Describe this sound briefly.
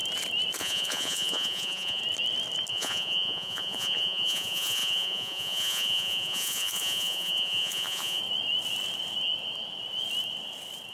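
Footsteps crunching through dry grass and leaves, growing fainter as the walker moves away, over a steady high-pitched trilling chorus of insects.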